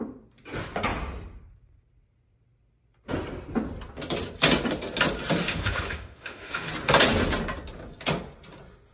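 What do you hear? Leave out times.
Manual collapsible metal car gate of an antique elevator being worked shut, rattling and clanking.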